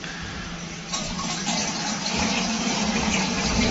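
Deionised water poured from a plastic measuring jug into a plastic container of petrol: a steady splashing pour that begins about a second in.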